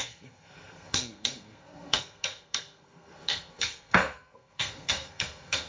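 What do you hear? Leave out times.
Claw hammer striking the top of a melon slicer over and over, driving its blades down through a whole watermelon.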